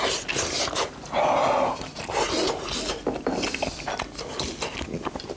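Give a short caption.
A man slurping udon noodles and chewing, in several short noisy slurps and bites.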